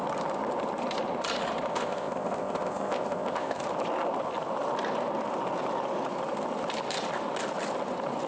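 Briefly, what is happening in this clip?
Skateboard wheels rolling over smooth pavement, a steady roar with a few light clicks.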